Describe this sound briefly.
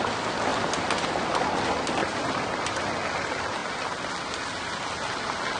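Car tyres rolling over a loose gravel road: a steady crunching hiss with many small stone clicks and pings.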